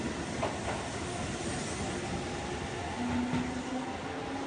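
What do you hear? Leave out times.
Electric commuter train moving along a station platform: wheels clack over rail joints against a steady rumble.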